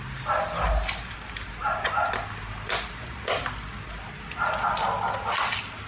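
A few sharp plastic clicks and taps from handling a plastic container and its lid, over repeated short calls in the background, several times.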